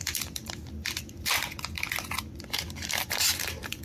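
Foil wrapper of a Pokémon Sword and Shield booster pack being torn open and crinkled by hand, in irregular crackles, the loudest about one and a half seconds in.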